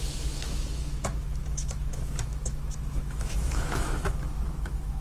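Light, irregular clicks and taps of hands handling the plastic casing and side panels of a folding dual-screen portable laptop monitor, with a steady low hum underneath.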